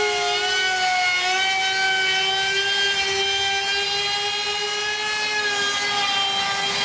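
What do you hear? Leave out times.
Porter-Cable laminate trim router with a 3/8-inch bottom-bearing flush trim bit running at high speed, a steady high whine as it cuts around the sink cutout in a laminate countertop.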